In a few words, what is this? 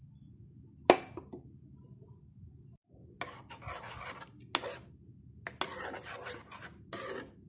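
spoon stirring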